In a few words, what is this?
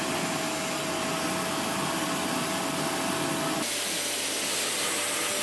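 vacuum cleaner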